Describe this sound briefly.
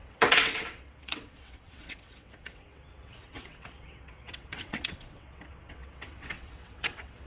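Scattered small clicks and taps of a hex key and metal bicycle parts as the quill stem with its stem-mounted shifters is loosened and pulled out.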